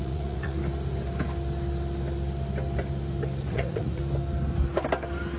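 Kubota KX080-4 excavator's diesel engine running steadily under hydraulic load, with a held hydraulic whine. A few short clicks and knocks from the working attachment, the loudest cluster about four and a half seconds in.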